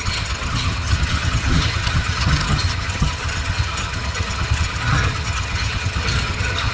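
Motorcycle engine running at low revs as the bike creeps along, a steady low rumble of fast, even pulses.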